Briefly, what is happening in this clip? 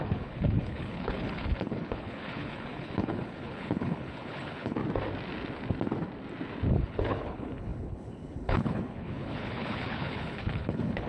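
Aerial firework shells bursting in the sky, with sharp booms at irregular intervals.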